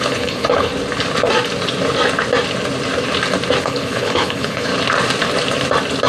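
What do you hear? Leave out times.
Chopped aromatics and a seasoning paste sizzling in hot oil in a wok while a long metal spoon stirs and scrapes, clinking against the pan.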